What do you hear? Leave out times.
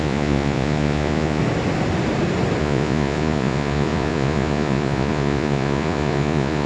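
Ocean surf breaking and washing up a sandy beach: a steady, even rush of waves without distinct single breakers.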